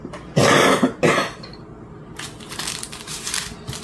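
A woman coughing twice, a loud harsh cough then a shorter one, followed by soft rustling of plastic packaging.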